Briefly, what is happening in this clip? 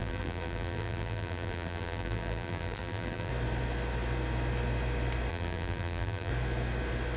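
Steady electrical mains hum.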